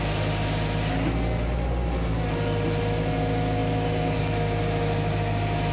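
Diesel engine of a Hitachi Zaxis 130 amphibious excavator running steadily, a deep hum with a higher steady whine over it that shifts slightly in pitch about two and a half seconds in.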